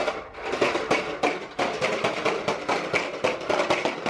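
A toddler's corn-popper push toy rolling across the carpet, the plastic balls inside its clear dome popping and clattering in a rapid, irregular run of clicks.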